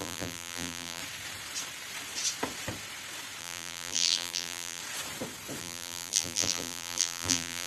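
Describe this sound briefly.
Wooden spoon stirring chopped herbs frying in a metal pot.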